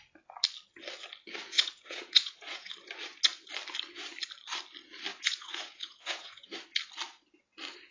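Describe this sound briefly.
A person chewing food: a dense, irregular run of mouth clicks and smacks, stopping briefly a few times.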